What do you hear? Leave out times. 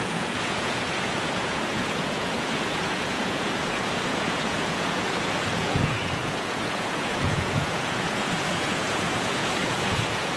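Fast-flowing river water rushing steadily.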